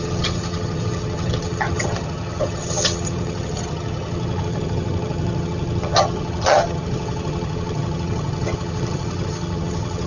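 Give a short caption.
Diesel engine of a compact earth-moving machine running steadily at a low hum while it moves tree limbs and brush.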